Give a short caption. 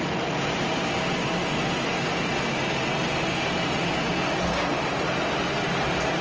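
Giddings & Lewis 84 CNC vertical turning lathe running: a loud, steady mechanical hum and hiss with faint steady tones, unbroken throughout.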